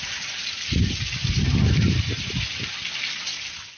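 Heavy monsoon rain falling steadily as a fine hiss, with low, irregular rumbles of strong wind buffeting the microphone from about a second in. The sound fades out near the end.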